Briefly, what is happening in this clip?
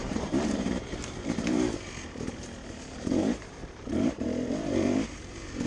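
Dirt bike engine revving in repeated bursts of throttle, rising in pitch and dropping back between them, as the bike is ridden off-road.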